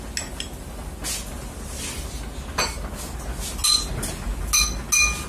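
Chopsticks or a spoon clinking against porcelain rice bowls during a meal: a few soft taps, then three sharp clinks with a brief high ring, about three and a half and four and a half seconds in.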